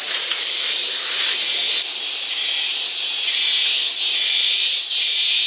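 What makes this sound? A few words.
insects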